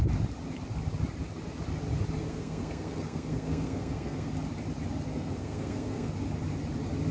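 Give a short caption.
A steady low mechanical hum.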